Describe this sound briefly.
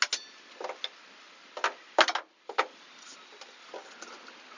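Cordless Makita circular saw spinning up and cutting a length of 2x1 timber batten.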